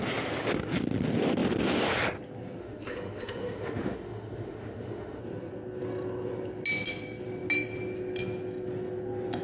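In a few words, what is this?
glassware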